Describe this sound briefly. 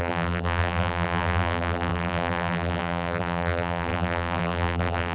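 Steady rushing outdoor background noise, with a few faint, very high, short falling chirps.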